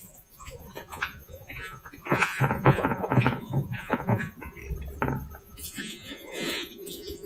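A person's wet chewing and lip smacking while eating by hand: a run of short, sharp smacks, loudest from about two to four and a half seconds in.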